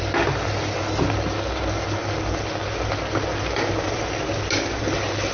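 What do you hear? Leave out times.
Chicken liver in soy sauce sizzling steadily in an electric rice cooker's inner pot while a wooden spatula stirs it, knocking sharply against the pot several times.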